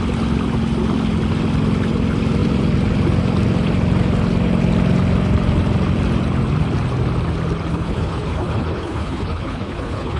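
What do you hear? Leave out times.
Water splashing and lapping against the hull of a small electric boat cruising slowly, with wind.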